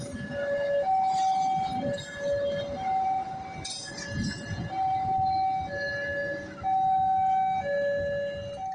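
Railway level-crossing warning alarm ringing a two-tone signal, a high and a low tone alternating, each held just under a second. Under it the coaches of a passing train rumble and clack on the rails, with a few short high screeches. Everything fades out at the very end.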